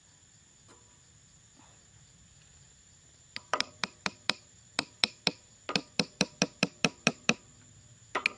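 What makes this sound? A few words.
hammer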